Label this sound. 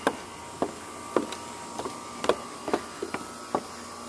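footsteps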